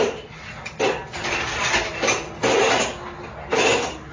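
Wooden building planks clattering and scraping as they are handled, in about five short bursts roughly a second apart.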